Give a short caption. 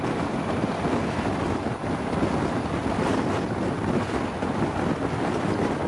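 Wind rushing over a microphone held out of a moving High Speed Train's window, mixed with the steady running noise of the train's wheels on the rails at speed.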